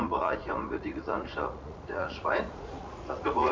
Spreebogenpark, Berlin, Germany - Boat Ride On Spree
7 October, 11:06